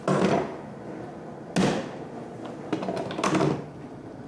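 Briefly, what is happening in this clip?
Hand tools and clamps knocked and set down against wood: about half a dozen sharp knocks and clatters.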